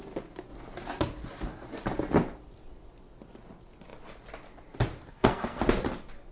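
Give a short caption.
Plastic zip-lock bags crinkling and rustling as they are handled and packed into a plastic storage bin, with scattered knocks from the bin and box being handled, in several short bursts.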